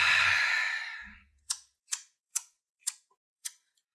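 A person's drawn-out, breathy sigh trailing off from a spoken "oh", then a soft low thump and a run of five small sharp clicks about every half second.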